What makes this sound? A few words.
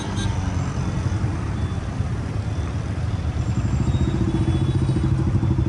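traffic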